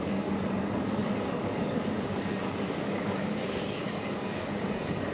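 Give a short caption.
Double-stack intermodal freight train's cars rolling steadily past, steel wheels running on the rails.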